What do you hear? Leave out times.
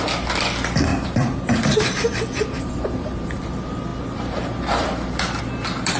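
A cat eating dry kibble from a bowl: scattered crunches and clicks over a low steady background noise.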